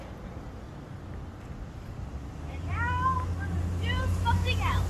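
A child's high-pitched voice making a few short wordless calls, gliding up and down, starting about two and a half seconds in. A low rumble grows louder under them.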